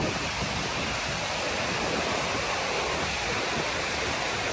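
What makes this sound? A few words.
river rapids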